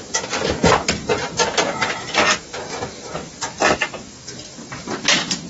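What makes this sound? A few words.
amplifier handling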